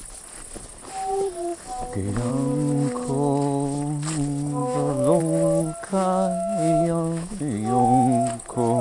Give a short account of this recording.
session while walking in a wet zone of the woods. Recorded during KODAMA residency september 2009